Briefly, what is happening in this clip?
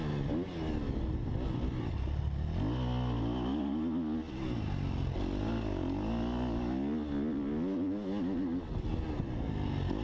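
Off-road motocross bike engine heard close up from the rider's onboard camera, revving hard and easing off again and again as it accelerates and slows.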